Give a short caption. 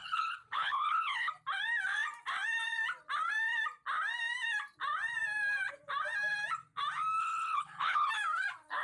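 Small dog barking and yelping frantically at an attacking rooster.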